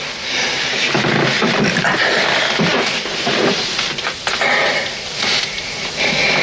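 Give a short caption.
A man's pained gasps and heavy, breathy groans, one after another, while he struggles against being held down for treatment of a bullet wound.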